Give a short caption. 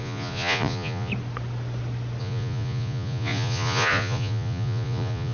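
A spiral-bound paper notebook being opened and its pages flipped over, giving several brief papery rustles and flaps.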